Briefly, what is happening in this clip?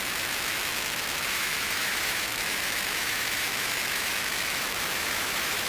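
Loud wind rushing over a camera mounted on a Suzuki TL1000S at track speed.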